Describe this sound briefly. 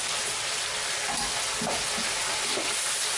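Beef frying in a hot pan: a steady sizzle that grows louder.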